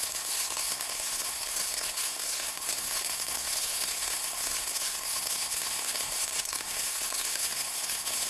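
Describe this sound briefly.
Flux-core wire welder arc crackling steadily as a continuous bead is run along the seam of a sheet-metal patch plate.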